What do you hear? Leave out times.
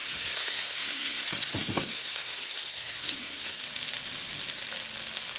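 Chopped onion and garlic sizzling steadily in hot cooking oil in a pan.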